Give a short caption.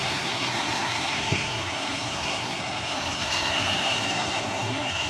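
ATR 72 twin-turboprop airliner's engines and propellers running as it rolls along the runway.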